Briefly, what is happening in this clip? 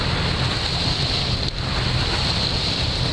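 Wind buffeting the microphone, a steady low rumble over waterside ambience.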